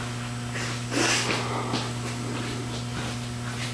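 A steady low electrical hum in a small room, with one short burst of noise, a sniff or rustle, about a second in and a few faint ticks later.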